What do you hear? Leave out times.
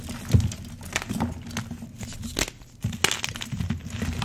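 Fresh NEXO gym chalk blocks being crushed and crumbled by hand: dense crunching and crackling as the blocks break and the powder is squeezed between the fingers.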